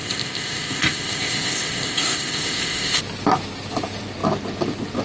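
Small plastic LEGO pieces clicking as the cat's head is snapped onto its ball joint: one sharp snap about half a second in, then a duller knock of plastic on the wooden desk about three seconds in as the finished cat is set down, with faint plastic ticks between and after.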